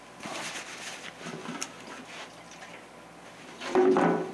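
Paper towel sheets rustling and crinkling as they are handled. About four seconds in, a short loud glug of denatured alcohol from a metal can tipped against a paper towel.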